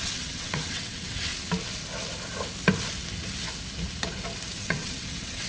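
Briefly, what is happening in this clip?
Sliced smoked sausage, onions, green bell pepper and garlic sizzling in oil in a nonstick skillet while a wooden spatula stirs and scrapes through them, with scattered small clicks.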